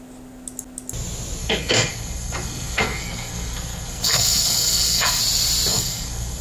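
Several sharp clicks and knocks from the Morgan Press injection molder and its control knobs, over a low steady hum. About four seconds in, a hiss of air runs for nearly two seconds.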